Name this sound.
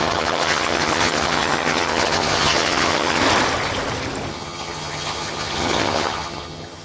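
waves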